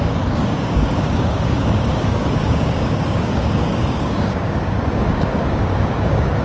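Creek water rushing steadily, an even rushing noise; its higher hiss thins a little about halfway through.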